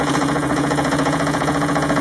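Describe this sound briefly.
Wilesco D16 model steam engine running steadily, a rapid even chuffing and clatter from its cylinder and flywheel over a steady low hum. It turns slowly on a very low gas flame, not yet fast enough to drive its belt-driven generator well.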